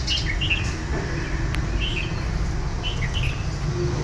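Small birds chirping in short clusters, three times, over a steady low background rumble, with one sharp click partway through.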